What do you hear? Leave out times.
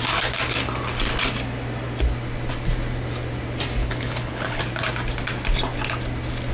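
A Topps Bundesliga sticker pack's wrapper being torn open and crinkled by gloved hands.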